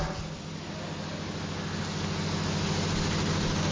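A steady noise that swells gradually over about three seconds, over a constant low electrical hum.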